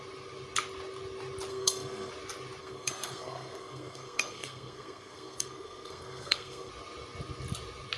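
A metal spoon clinking and scraping against a ceramic soup bowl while someone eats, in short sharp clinks about once a second, with two quick ones close together near the end.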